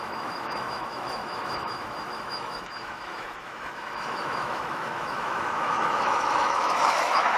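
A high, pulsing whistle from a car's rear left wheel brake while driving slowly, over steady tyre and road noise; the whistle stops about three and a half seconds in, and the road noise swells around six to seven seconds in. The driver takes the whistle, which goes away under braking, for a brake mechanism that needs lubricating.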